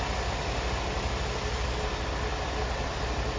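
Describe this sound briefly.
Scania G-series tractor unit's diesel engine idling steadily, a constant low hum heard from inside the cab.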